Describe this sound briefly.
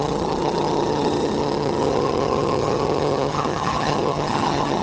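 Go-kart engine heard from on board at racing speed, its pitch climbing as the kart accelerates and dropping as it slows for corners.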